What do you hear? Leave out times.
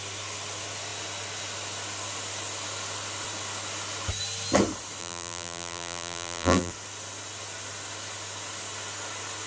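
A Numatic James vacuum cleaner runs steadily while marshmallows are sucked up one by one through its metal wand and black corrugated hose.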